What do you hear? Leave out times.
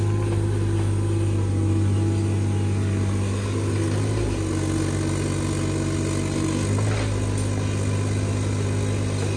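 Hitachi mini excavator's diesel engine running steadily under hydraulic load as the bucket digs soil out of a pit, with occasional clinks and knocks of the bucket against earth and stones.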